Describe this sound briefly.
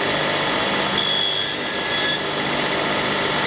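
Belt grinder running steadily as a knife blade is ground against the belt.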